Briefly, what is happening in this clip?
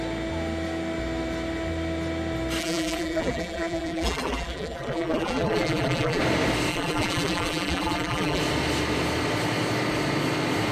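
Sandblast cabinet's blast gun firing compressed air and abrasive at a steel bracket.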